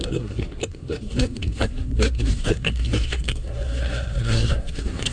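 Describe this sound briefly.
Close-miked ASMR eating sounds: a person crunching and chewing food in dense, irregular crackles, with scraping.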